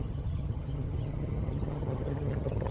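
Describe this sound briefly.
A small engine running steadily with a low, even hum.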